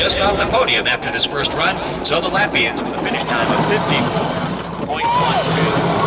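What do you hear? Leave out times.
Voices and crowd noise around a four-man bobsled finishing its run on the ice track.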